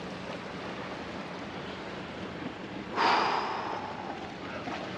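Sea washing against a rock breakwater, with wind on the microphone. About three seconds in comes a sudden loud rush of noise that fades over about a second.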